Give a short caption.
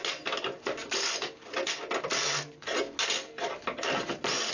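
Drill press cutting steel plate with a step bit and a hole cutter.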